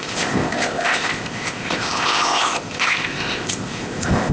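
Nail-art supplies being handled on a work table: a few small clicks and taps, with a brief rubbing rustle about two seconds in.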